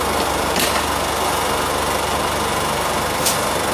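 Steady mechanical hum and hiss of a claw machine in an arcade, with a sharp click a little under a second in and another near the end.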